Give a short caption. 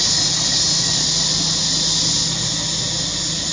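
A steady high-pitched hiss.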